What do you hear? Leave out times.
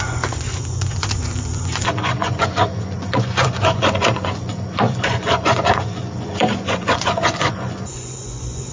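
Crickets chirping steadily, with scattered clicks, taps and scrapes from handling the food and the metal pizza peel.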